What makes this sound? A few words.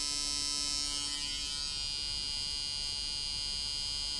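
tattoo machine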